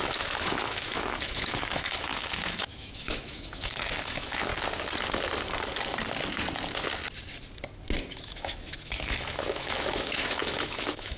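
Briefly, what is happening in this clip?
Green-dyed reformed gym chalk blocks crushed and crumbled in the hands: dense crunching and crumbling with brief pauses, and several sharp snaps as pieces break apart.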